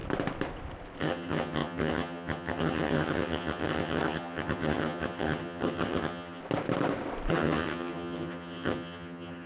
New year fireworks
explosion, firework